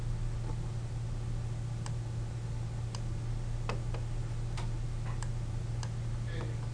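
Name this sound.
computer mouse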